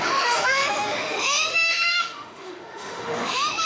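Young children calling out and talking over one another, their voices high-pitched, with one long held high call about one and a half seconds in.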